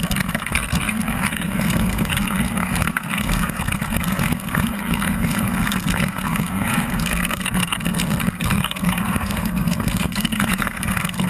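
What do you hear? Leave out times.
Steady rumble and rattle of a mountain bike rolling fast over rocky, gravelly trail, picked up by a camera mounted on the bike.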